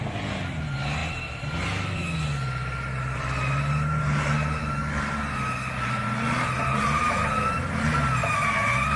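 Daihatsu Taft 4x4's engine revving up and down under load as it climbs a deep mud rut on a cable, with a high whine over it that wavers in pitch.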